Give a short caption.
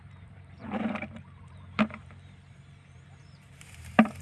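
Hands splashing and groping in shallow muddy paddy water.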